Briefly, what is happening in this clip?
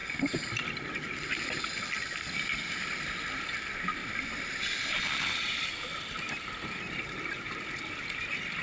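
Muffled underwater sound picked up by a dive camera in its housing: a steady faint hiss, with a few dull knocks and sharp clicks scattered through it.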